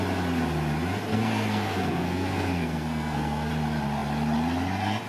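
Toyota Land Cruiser's engine held at high revs as the 4x4 churns through deep mud. The revs dip briefly about a second in and fall away near the end.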